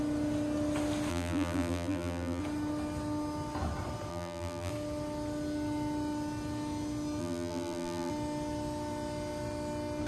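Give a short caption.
Hydraulic knuckle-boom grapple crane working, its hydraulic power unit giving a steady hum made of several tones.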